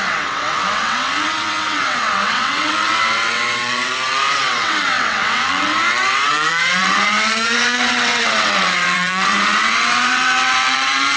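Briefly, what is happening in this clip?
Small electric motor spinning with a pencil tip pressed against its ribbed metal drum, giving a buzzing tone that rises and falls in pitch like a motorcycle engine revving. It makes one long climb, drops.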